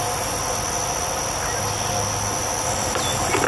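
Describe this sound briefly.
Steady, high-pitched chorus of insects, several trilling bands running on unbroken.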